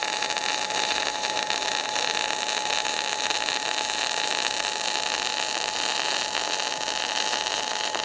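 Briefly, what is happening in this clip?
MIG/MAG welding arc from a 500-amp semiautomatic welder under argon–CO2 shielding gas, running a continuous bead at high voltage: a steady, even hiss with a constant high tone over it.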